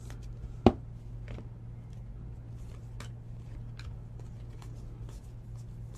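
Baseball trading cards being slid and flipped through by hand: a run of soft clicks and rustles, with one sharp tap about half a second in, over a steady low hum.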